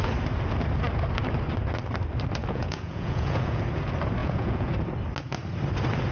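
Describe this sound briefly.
Aerial fireworks display: a dense, continuous barrage of deep booms with many sharp cracks and bangs layered over them.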